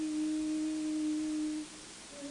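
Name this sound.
human voice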